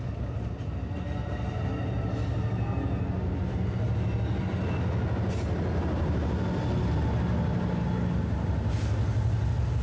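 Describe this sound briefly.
Amtrak Pacific Surfliner train passing and pulling away: bilevel cars rolling by with a few wheel knocks over rail joints and a thin high wheel squeal, over the low drone of its F59PHI diesel locomotive.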